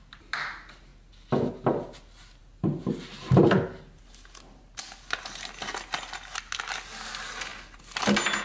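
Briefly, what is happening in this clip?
Screwdriver work on a Milwaukee M12 impact driver's plastic housing: clicks and scrapes as a screw is backed out and a metal clip is pried out of the battery well, with small metal parts clinking onto a wooden bench.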